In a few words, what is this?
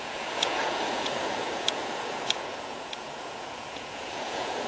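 ocean waves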